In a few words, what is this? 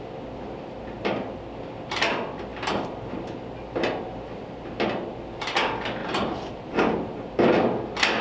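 door latch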